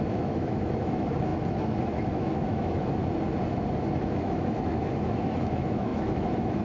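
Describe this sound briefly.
Steady cabin drone of a Boeing 757-200 in flight, the noise of its Rolls-Royce RB211 turbofan engines and the rushing airflow heard inside the cabin at a window seat beside the engine. The sound is an even, unbroken rumble with most of its weight in the low and middle range.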